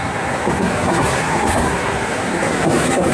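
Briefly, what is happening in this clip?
Vehicle traffic rumbling past on a bridge.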